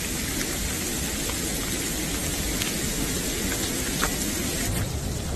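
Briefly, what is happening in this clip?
Light rain falling in the forest: a faint, steady hiss with scattered drop ticks.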